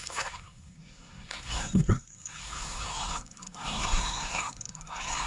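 A released crappie splashing back into the water, then a sharp knock about one and a half seconds in, the loudest sound, and a steady hiss through the rest.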